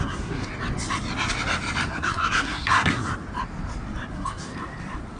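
A dog panting softly in short, uneven breaths.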